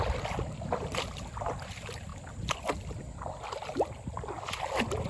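Water splashing and lapping irregularly against a small boat moving along a river.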